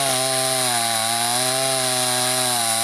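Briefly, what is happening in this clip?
Soyuz semi-professional two-stroke chainsaw running at full throttle as it cuts through a log.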